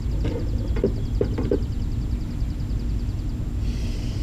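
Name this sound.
beehive key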